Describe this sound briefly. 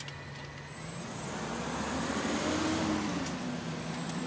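McNeilus rear-loader garbage truck idling while recyclables and bins knock and clatter against the hopper.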